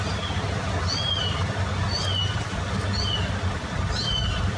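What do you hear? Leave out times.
A small bird chirping.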